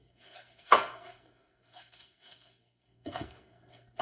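Large kitchen knife chopping fresh cilantro on a cutting board: irregular knocks of the blade striking the board, the loudest about a second in.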